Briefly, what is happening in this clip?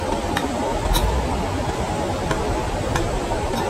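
Male pileated woodpecker pecking at a pressure-treated wooden 4x4 post.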